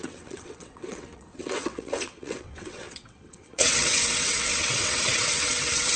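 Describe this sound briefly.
Kitchen tap running into a stainless steel sink as raw chicken pieces are rinsed under it.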